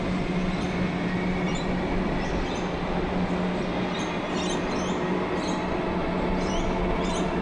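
Comeng electric suburban train pulling away down the line with a steady low hum, while small birds chirp repeatedly throughout.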